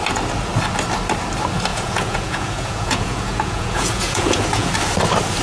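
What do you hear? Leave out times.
Irregular small clicks and taps of cables, connectors and plastic parts being handled and pressed back into place around a battery shunt.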